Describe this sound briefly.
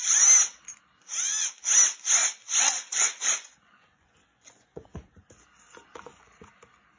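Cordless drill with a keyless chuck being run in short bursts while a twist bit is fitted.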